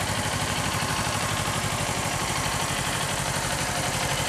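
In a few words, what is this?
motorcycle engine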